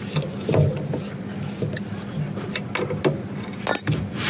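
Scattered sharp knocks and clicks, the loudest a little under a second in and several more close together near the end, over a steady low hum.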